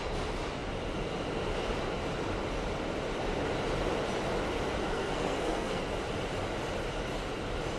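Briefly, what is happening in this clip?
Inside a moving R160 subway car: the steady rumble of the train running on the rails.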